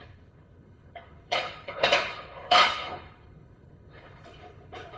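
Metal pots and a pot lid clattering on a stovetop: a light knock, then two louder clanks with a brief metallic ring between about one and a half and three seconds in, and a few lighter knocks near the end.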